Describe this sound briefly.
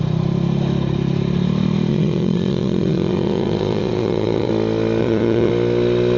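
Honda Vario 110 carburettor scooter's single-cylinder engine running through an AHM standard racing exhaust on the move.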